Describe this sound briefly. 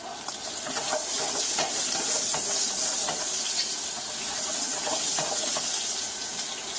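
Lamb shank sizzling in foaming butter in a frying pan as its surface is browned.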